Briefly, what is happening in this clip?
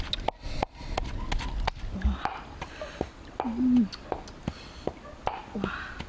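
Wooden pestle pounding red chillies and coarse salt in a mortar.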